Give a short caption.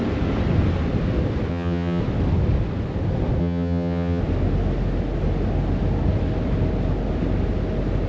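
Passenger ferry under way: a steady rush of churning wake water and wind on the microphone.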